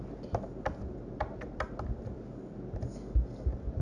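Sticky slime being squeezed and pulled apart by hand, giving irregular sharp clicks and small pops, with a dull thump a little after three seconds in.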